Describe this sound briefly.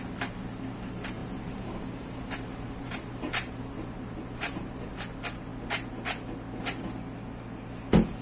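Plastic GAN 3x3 speed cube being turned by hand: irregular sharp clicks as its layers snap around, about fifteen in all.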